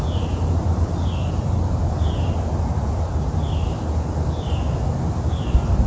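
Wind buffeting the microphone as a steady low rumble, with a bird repeating a short falling chirp about once a second.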